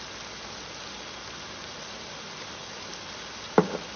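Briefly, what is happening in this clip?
Ground beef and onion sizzling steadily as they fry in a wide pan.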